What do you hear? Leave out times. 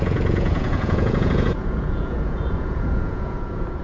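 Motorcycle engine running steadily while riding through street traffic, heard from a helmet or bike camera with wind and road noise.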